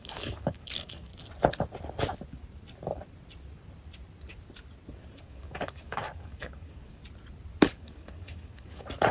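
Metal knife and fork cutting ribs in a plastic takeout container: scattered clicks and scrapes of cutlery against the plastic, the sharpest about one and a half, seven and a half and nine seconds in, with chewing between them.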